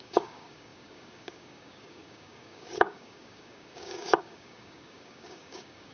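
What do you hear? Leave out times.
Knife chopping on a cutting board.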